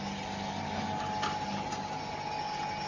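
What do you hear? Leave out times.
Cauliflower processing line running: electric gear motors and conveyors giving a steady machine hum with a constant high whine, and a couple of light clicks.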